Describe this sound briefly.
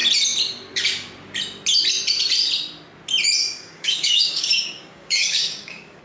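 Lovebirds chirping.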